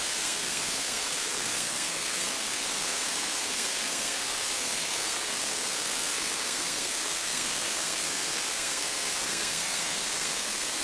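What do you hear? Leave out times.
Steady, loud hiss of static or white noise, even and unchanging, weighted toward the high end.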